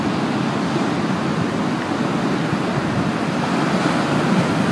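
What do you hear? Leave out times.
Steady rush of surf breaking on a sandy beach, with some wind.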